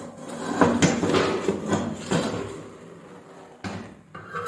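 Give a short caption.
A hot clay matka (earthen pot) being gripped with metal tongs and turned onto its side on a gas stove's metal grate.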